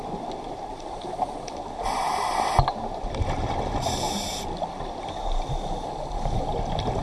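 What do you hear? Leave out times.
Scuba diver breathing through a regulator underwater: a short hiss with each breath in, several times over, and a low rumble of bubbles with each breath out.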